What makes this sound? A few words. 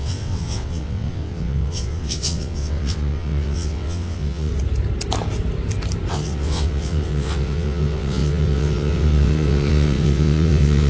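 vehicle engine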